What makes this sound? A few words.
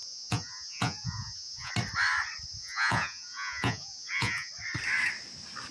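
billhook chopping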